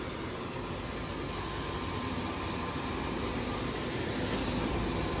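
Vacuum tanker truck's engine and suction pump running, a steady mechanical drone that grows louder near the end.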